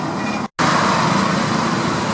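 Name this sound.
ambient noise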